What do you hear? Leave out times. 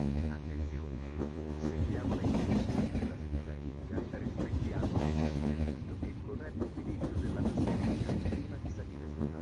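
SNCF TGV InOui high-speed trainset passing slowly alongside the platform.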